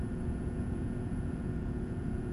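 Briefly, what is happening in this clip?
Steady driving noise heard from inside a moving vehicle cruising on a highway: a constant low rumble of engine and tyres with an even drone.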